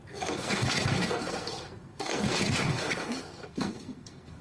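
Briggs & Stratton 8 hp OHV snow blower engine being cranked over in two bursts without firing, with a compression gauge in the plug hole. The engine makes some compression but the gauge doesn't hold it. A single click follows near the end.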